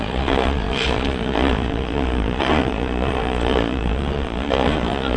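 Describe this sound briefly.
Train running on jointed track, heard from on board.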